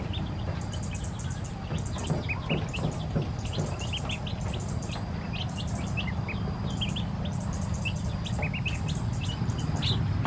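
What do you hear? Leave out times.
Many ducklings and chicks peeping, a steady stream of short high chirps over a low background rumble.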